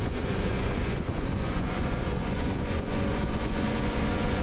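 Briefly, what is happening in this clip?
The worked V12 engine of a Jaguar XJS race car running at speed on track.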